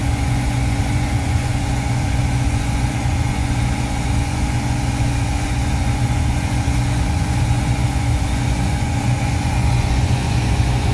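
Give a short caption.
Piper PA-28's piston engine and propeller running steadily in flight, heard inside the cockpit as an even, loud drone with a constant hum above it.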